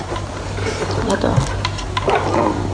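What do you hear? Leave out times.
Rustling and light clicks of plastic nebulizer parts and packaging being handled as they are taken out of a cardboard box, with a word or two spoken softly and a steady low hum underneath.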